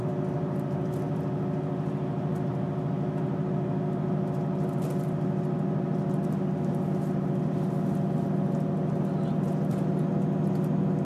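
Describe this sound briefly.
Inside a bus cruising at motorway speed.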